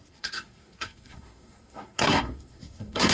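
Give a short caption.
Hammer blows on a rusty cast-iron engine vaporiser casting, knocking at a seized stud to work it loose.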